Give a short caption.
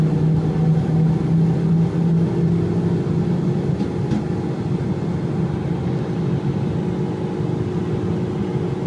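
A military patrol vehicle's engine and road noise, heard from on board while driving.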